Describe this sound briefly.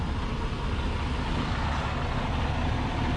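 Semi-truck's diesel engine idling close by: a steady low rumble with a broad hiss over it.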